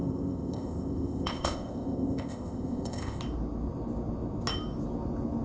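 Light clinks and taps of a small metal mesh sieve being shaken and knocked while dusting powdered sugar, a few scattered strikes with two close together about a second in.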